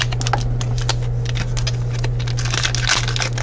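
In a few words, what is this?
trading cards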